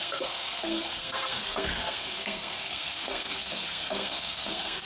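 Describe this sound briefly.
Chopped vegetables sizzling in hot oil in a pan.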